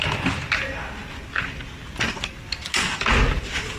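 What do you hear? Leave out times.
Irregular clicks and knocks of hands handling a children's trike's front wheel and pedal cranks.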